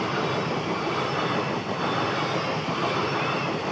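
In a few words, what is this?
train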